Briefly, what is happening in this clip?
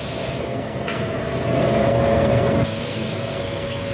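Compressed-air spray gun with a siphon-feed cup spraying paint: a steady hiss of air and atomised paint with a faint steady tone.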